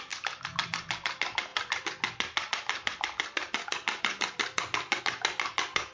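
A metal fork beating a raw egg in a plastic bowl: fast, even clicking taps, about seven a second, as the fork strikes the bowl.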